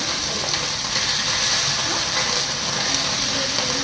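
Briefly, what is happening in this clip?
Pieces of flour-coated fish sizzling as they fry in hot oil.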